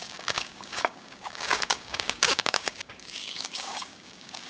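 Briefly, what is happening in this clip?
Plastic cling wrap crinkling and crackling as hands press and wrap it tightly around a large tortilla roll.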